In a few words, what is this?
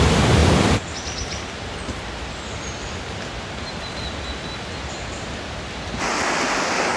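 outdoor ambience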